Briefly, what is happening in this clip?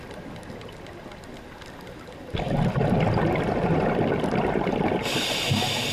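A scuba diver breathing through a regulator underwater.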